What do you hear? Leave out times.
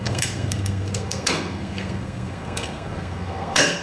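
Scattered metal clanks and knocks from tools and steel on a vise.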